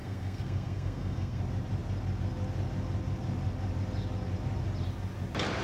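A steady, low engine-like hum. A louder rushing noise comes in sharply near the end.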